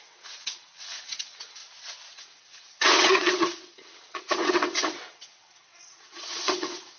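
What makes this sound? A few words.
bamboo chopping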